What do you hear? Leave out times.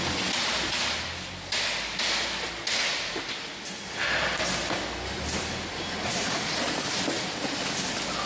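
Packing-shed clatter from cartons and crates on a gravity roller conveyor.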